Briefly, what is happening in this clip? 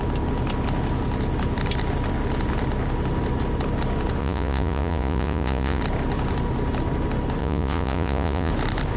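Semi-truck diesel engine idling steadily, heard close up from behind the cab, with a thin steady whine above it and a few light clicks.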